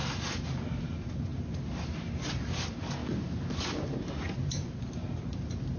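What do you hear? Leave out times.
Adhesive athletic tape being pulled off its roll while wrapping an ankle.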